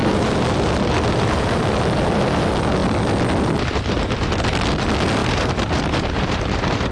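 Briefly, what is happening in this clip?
Motorcycle ridden at speed, with heavy wind noise on the microphone over the engine, whose note climbs slowly as the bike accelerates.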